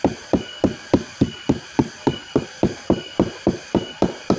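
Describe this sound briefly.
A mallet repeatedly knocking on the flower stalk of an aren (sugar) palm, beating it to soften the stalk before it is tapped for sap. The knocks come in quick, loud runs with short pauses between them.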